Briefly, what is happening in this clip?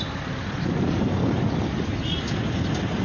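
Airbus A330 jet engines at takeoff thrust during the takeoff roll.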